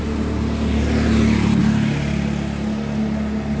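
Motor scooter engine running, growing louder to a peak about one and a half seconds in, then holding steady. The sound cuts off suddenly just before the end.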